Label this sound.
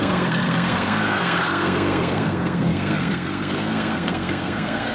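motorcycle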